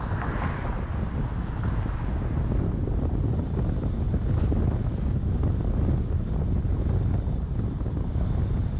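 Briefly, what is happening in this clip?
Car driving on city streets: a steady low rumble of road and tyre noise with wind buffeting the microphone.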